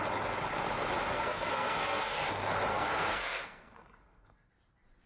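New Bright Mercedes-Benz SLR McLaren radio-control toy car's battery-powered drive motor and gearbox running as the car drives over a wooden floor, then cutting out and going quiet about three and a half seconds in. The running carries the drumming noise that the owner thinks is in the transmission rather than the body rubbing.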